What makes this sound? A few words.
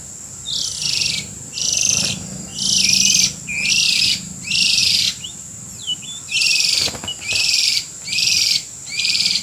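magpie-robin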